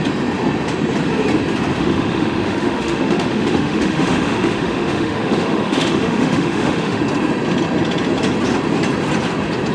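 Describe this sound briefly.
Train rolling past on a main line: a steady rumble of railroad cars going by, with faint clicks of wheels over the rail.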